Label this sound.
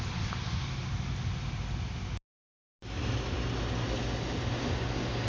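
rumble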